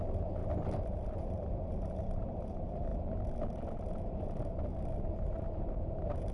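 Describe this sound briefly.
Volvo 8900LE city bus under way: steady engine and road rumble with a constant mid-pitched whine, and a couple of light knocks.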